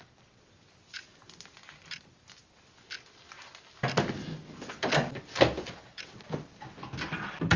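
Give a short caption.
Rustling and knocking of papers and school things being handled on a wooden desk, with scattered small clicks.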